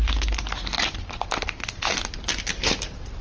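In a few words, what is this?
foil wrapper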